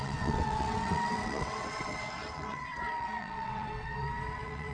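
Federal Q mechanical siren on a fire truck, heard from inside the cab, its scream slowly rising and falling in pitch. The truck's Detroit Diesel DD13 engine drones underneath.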